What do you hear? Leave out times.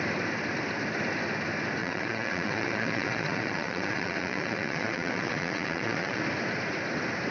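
Preet 987 combine harvester cutting wheat: engine and harvesting machinery running steadily under load.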